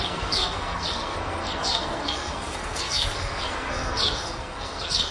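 Bird calling with a quick, steady series of short, high chirps, each falling in pitch, over a faint outdoor hiss.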